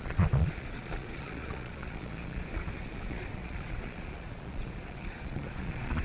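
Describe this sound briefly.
Kayak paddling on open lake water: the paddle dipping and water splashing and lapping against the plastic hull, with a few louder splashes and some wind on the microphone.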